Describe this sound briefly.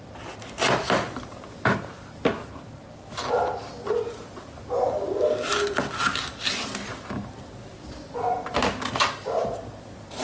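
Fresh red peppers being cut and pulled apart by hand on a plastic cutting board: scattered crisp snaps, tearing and light knocks on the board.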